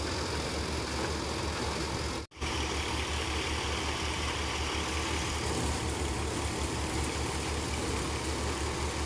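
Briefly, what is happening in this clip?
Tractor-driven maize sheller running steadily under the tractor's engine as cobs are fed in, a dense continuous machine noise with a low engine hum.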